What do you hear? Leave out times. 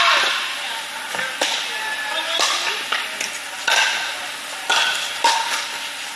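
Pickleball paddles striking a hollow plastic ball in a rally: about nine sharp pops in irregular succession, each ringing briefly in a large indoor court hall. Faint voices underneath.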